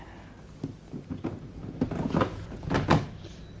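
White plastic water tank of a Hitachi air purifier being handled and slid into its slot in the base of the machine, giving a series of plastic knocks and clunks, the loudest about three seconds in.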